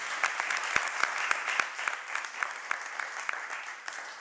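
A small audience applauding, dense clapping that tapers off toward the end.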